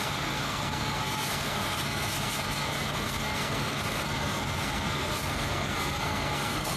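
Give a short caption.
A steady mechanical hum with a fixed low drone under a broad hiss.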